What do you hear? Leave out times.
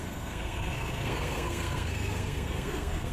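Mixed road traffic crossing the tracks: motorcycles and scooters running past with their small engines, amid a steady low rumble of engines and tyres.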